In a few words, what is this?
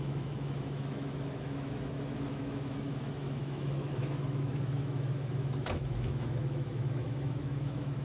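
walk-in freezer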